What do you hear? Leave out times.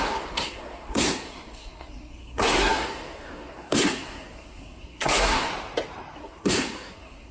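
A 33-shot consumer fireworks cake firing.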